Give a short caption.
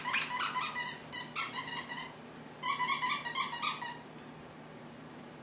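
Dog's squeaky toy squeezed rapidly over and over in two runs of loud, high squeaks, with a short pause between them.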